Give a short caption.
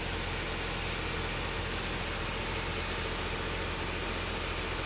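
Stick-welding arc crackling and hissing steadily on a steel pipe joint, over a steady low machine hum.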